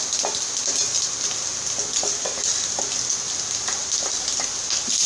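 Spatula scraping and tapping against a metal pan as crumbled fried egg is pushed out of it into another pan, in many small irregular clicks with one sharper knock near the end, over a faint steady sizzle.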